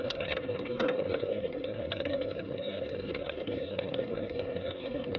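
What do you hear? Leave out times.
Steady drone and rushing noise of a vehicle travelling along a road, with a few sharp clicks.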